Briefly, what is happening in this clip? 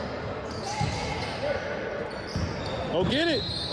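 Indoor basketball game sounds echoing in a large gym: a ball dribbling on the hardwood court, short squeaks of sneakers, and players' and spectators' voices and shouts.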